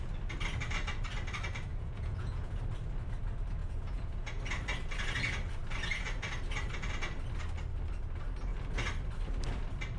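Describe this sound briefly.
Engine and road rumble of a moving bus heard from on board, steady and low.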